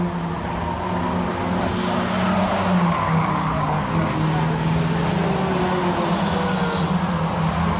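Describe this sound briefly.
A pack of saloon stock cars racing round a short oval, their engines running loud and steady, with cars passing close by and their pitch sliding as they go past.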